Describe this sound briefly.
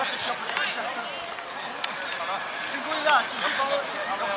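Many overlapping, unintelligible voices of rugby league players and touchline spectators calling out at a distance.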